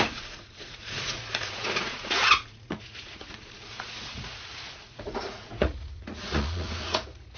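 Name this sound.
bubble wrap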